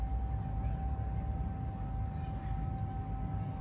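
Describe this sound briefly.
Insects trilling in a steady, unbroken high-pitched chorus, over a steady low rumble and a faint constant hum.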